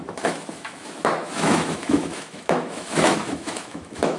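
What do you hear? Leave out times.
A cardboard shipping box being opened and plastic air-pillow packing rustling and crinkling as it is pulled out, with three sharp snaps.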